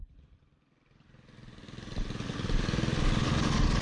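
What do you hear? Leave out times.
Stihl KM90R kombi engine with its articulating hedge trimmer attachment running steadily at working speed, a small 4-MIX engine.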